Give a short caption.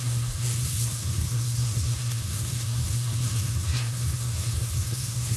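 Seafood sizzling on a teppanyaki steel griddle as it is stirred and turned, with a few light clicks of the metal spatulas.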